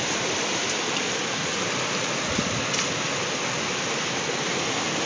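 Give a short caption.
Fast-flowing river current rushing over rocks: a steady, unbroken wash of water noise.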